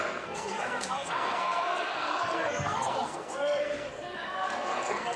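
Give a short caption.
Sports-shoe soles squeaking in short chirps on a sports-hall floor as children run and turn in an indoor football game, with knocks of the ball being kicked and bouncing. Shouting voices of players and onlookers run through it, echoing in the large hall.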